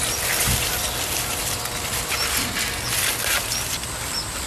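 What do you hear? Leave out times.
Pumpkin leaf stalks snapped off by hand, three sharp snaps, over a low steady rumble.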